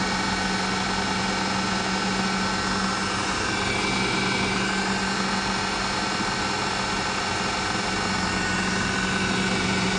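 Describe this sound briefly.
Electric food processor motor running steadily at full speed, churning a thick garbanzo-bean, oat and pecan-meal burger mixture into a paste. A loud, even hum with a fainter whine above it.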